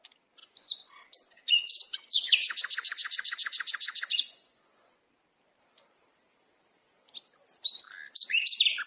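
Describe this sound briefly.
Birds chirping and singing in short, high phrases separated by gaps.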